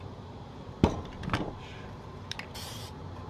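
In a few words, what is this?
spray can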